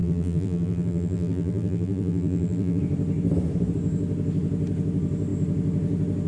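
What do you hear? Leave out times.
A steady, loud engine-like hum of several even tones with a fine pulsing texture.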